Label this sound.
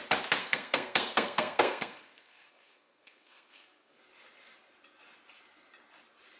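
knife chopping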